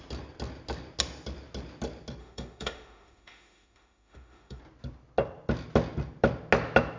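Light, quick metal-on-metal taps, about three or four a second, with a short pause in the middle and louder taps after it: a hand tool knocking the leg of a steel split pin over against a castellated wheel-bearing nut.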